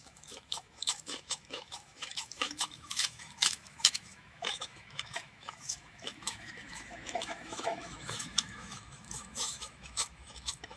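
Close-miked eating sounds: a man chewing a mouthful of rice and lettuce, with an irregular run of wet mouth clicks and smacks and his fingers scooping rice in a wooden bowl.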